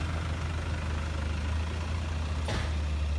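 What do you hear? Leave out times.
Diesel engines of a dump truck and an excavator running steadily at low revs, a continuous low drone.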